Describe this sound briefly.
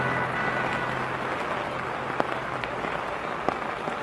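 Heavy rain pouring down on a wet street, a steady hiss throughout.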